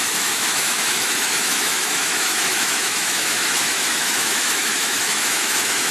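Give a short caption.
Waterfall: white water pouring over and between boulders, a loud, steady rush with no break.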